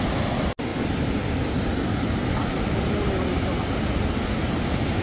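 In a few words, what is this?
mountain stream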